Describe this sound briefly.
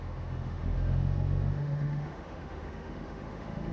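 Kenworth W900 semi truck's diesel engine running as the truck moves slowly, with the throttle opening and easing off in several surges.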